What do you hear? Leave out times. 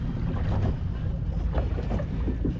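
Outboard motor running as a small boat moves across choppy water, with wind buffeting the microphone and spray hissing off the hull.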